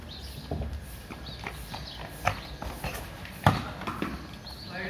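Sharp knocks and taps from a courtyard cricket game, a hard ball striking bat and stone paving, with the loudest knock about three and a half seconds in. Faint voices sound in the background.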